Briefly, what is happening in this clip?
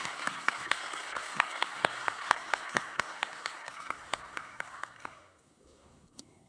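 Audience applauding.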